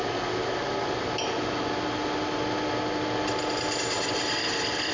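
A wood lathe runs with a steady motor hum. A light click comes about a second in. From about halfway, a beading tool cuts into the spinning wood with a high-pitched scraping hiss as a bead with a flat spot is re-cut to true it.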